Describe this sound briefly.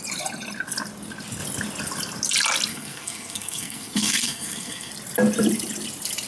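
Irregular small drips and ticks.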